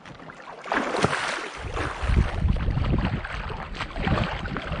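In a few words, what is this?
water splashing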